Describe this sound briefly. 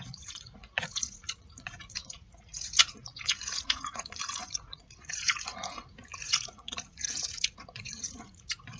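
Close-up wet chewing and smacking of black bean sauce noodles (jajangmyeon).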